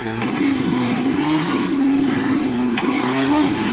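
Engine of a Volkswagen Golf rollgolf revving hard in reverse, its pitch climbing steadily, with one quick rise and drop near the end as the car tips up onto its rear roll hoops in a reverse wheelie.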